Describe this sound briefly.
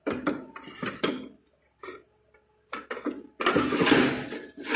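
Handling noise from a sheet-metal card cage of circuit boards being gripped, turned and tilted on a cardboard box: irregular scraping and rustling with a few sharp metal clicks and clunks.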